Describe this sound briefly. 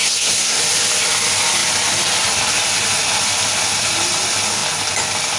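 Marinated rohu fish steaks sizzling as they fry in hot oil in a steel karahi.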